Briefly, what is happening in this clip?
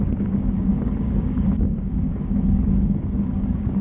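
Steady wind rush on the microphone of a road-bike-mounted camera riding in a racing group at 25 to 30 mph, with a constant low rumble of road noise beneath.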